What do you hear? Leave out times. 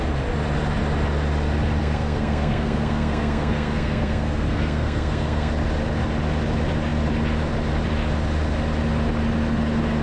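Benelli TRK 502 parallel-twin engine running at a steady road speed, under a steady rush of wind and road noise from the wet surface.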